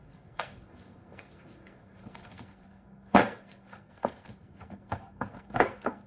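Hands tugging at the plastic engine cover of a Toyota 3.3 V6: scattered plastic clicks and knocks, with one loud sharp snap about three seconds in and a run of smaller clicks after it as the cover is worked loose from its mounts.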